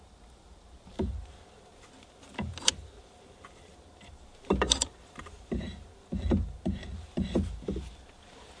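Several irregular knocks and thuds, the loudest about three and five seconds in.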